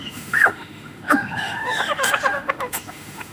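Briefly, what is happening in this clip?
Grey francolin (dakhni teetar) brood calling.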